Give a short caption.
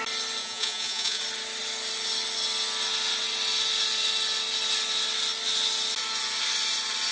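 Woodworking power tools running steadily.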